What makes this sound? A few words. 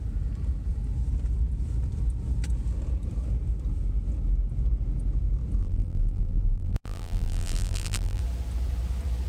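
wind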